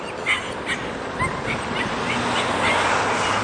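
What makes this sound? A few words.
puppy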